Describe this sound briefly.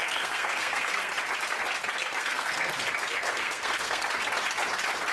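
Audience applauding a live flamenco performance, a dense, steady clapping.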